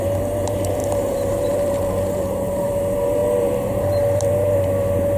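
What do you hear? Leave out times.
A steady low mechanical hum with a faint, slightly wavering higher tone above it, and a few light clicks.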